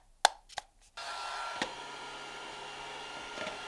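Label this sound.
toy fan motor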